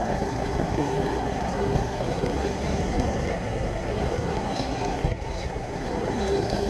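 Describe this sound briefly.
Go-kart engine running under throttle, heard close up from the driver's seat, its pitch rising and falling over and over as the kart speeds up on the straights and slows for corners.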